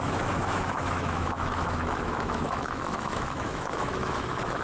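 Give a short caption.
Car tyres crunching steadily over a gravel track at low speed, with the car's engine humming low underneath.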